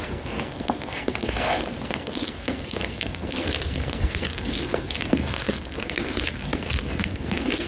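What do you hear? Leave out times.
Purple fluffy slime being kneaded and stretched by hand, giving many small, sharp, sticky crackles at irregular times.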